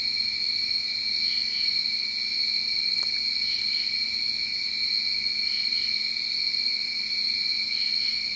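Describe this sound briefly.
Night chorus of crickets trilling steadily.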